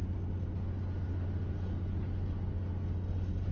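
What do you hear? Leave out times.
Inside a Class 168 Turbostar diesel multiple unit running at speed: a steady low drone from its underfloor diesel engines, mixed with the rumble of wheels on the rails and a faint whine.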